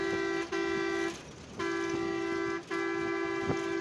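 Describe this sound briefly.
A vehicle horn honking.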